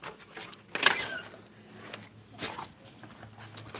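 Handling noise from a large foam board being carried: scattered knocks and rustles, the loudest knock about a second in.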